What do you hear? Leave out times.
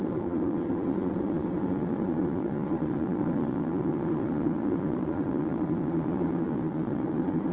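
Steady road noise of a car driving at highway speed: tyres on pavement and engine running evenly, with a faint steady hum.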